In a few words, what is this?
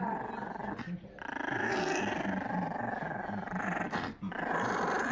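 dog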